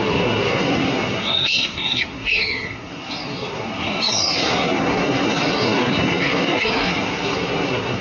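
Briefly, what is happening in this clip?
Outdoor ambience.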